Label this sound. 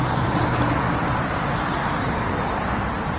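vehicle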